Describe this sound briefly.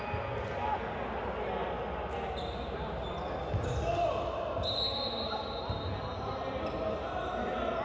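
A basketball bouncing on an indoor court, with players calling out in a large, echoing gym.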